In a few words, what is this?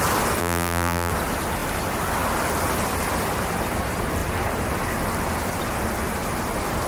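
noise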